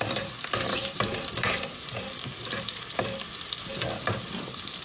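Chopped onion and garlic sizzling in oil in a metal pot while a metal spatula stirs them, with sharp irregular clicks as the spatula scrapes and knocks against the pot.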